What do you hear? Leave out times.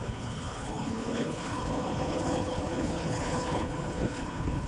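Claas Jaguar self-propelled forage harvester chopping standing maize for silage, with a tractor running alongside.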